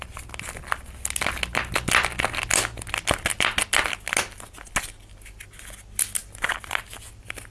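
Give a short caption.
Plastic Kinder Joy egg shells clicking and knocking as they are handled, with several stretches of crinkling and tearing as the foil seal is peeled off an egg half.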